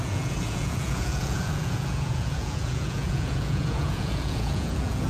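Steady low rumble of street traffic, vehicle engines running.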